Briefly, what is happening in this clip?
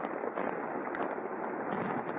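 Aerial fireworks display: a dense, unbroken barrage of overlapping bangs and crackling, many sharp reports in quick succession.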